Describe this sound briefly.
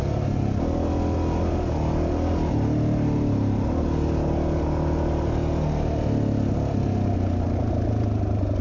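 Honda XR dirt bike's single-cylinder four-stroke engine running under way on a trail, its pitch stepping up and down as the throttle and gears change.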